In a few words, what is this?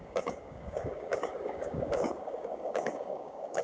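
skateboard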